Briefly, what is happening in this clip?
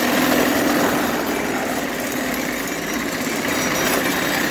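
Horse-drawn sickle-bar mowing machine running in gear as the team pulls it, its cutter bar and gearing clattering steadily while it cuts grass.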